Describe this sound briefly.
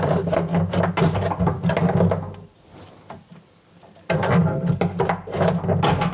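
Knocks, scrapes and rustling of hands fitting a plastic enclosure against a fibreglass-lined cabinet wall and pushing its cables through, in stretches broken by short pauses.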